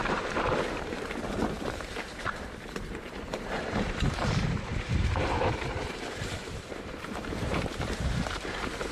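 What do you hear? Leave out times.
Wind buffeting the microphone over the steady rumble of a mountain bike descending a dirt trail covered in dry leaves, with the tyres crunching through the leaves and the bike rattling and knocking over bumps.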